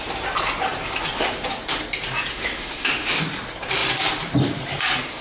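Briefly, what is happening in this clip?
Knife and fork tapping and scraping on a small plate as toy food is cut, many light irregular clicks.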